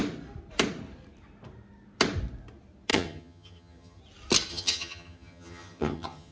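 About six sharp knocks, irregularly spaced about a second apart, some with a short ring: tool strikes as a mechanic works the front hydraulic filter of a tractor loose.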